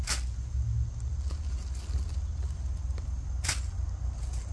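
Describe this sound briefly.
Steady low rumble of wind buffeting a handheld microphone.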